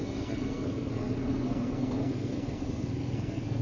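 Busy street ambience: a steady mix of crowd voices and motor-vehicle engine noise from traffic, with no single sound standing out.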